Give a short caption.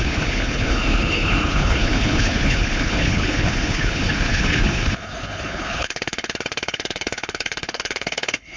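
UH-1Y Venom helicopter in flight, heard from its open cabin door: steady rotor and turbine noise with heavy wind rush.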